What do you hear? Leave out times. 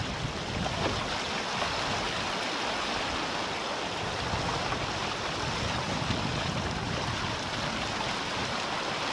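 Water rushing and splashing along the hull of a Jeanneau Sun Fast 3200 sailing yacht under way at about 13 km/h: a steady hiss that swells and eases as the bow meets the waves.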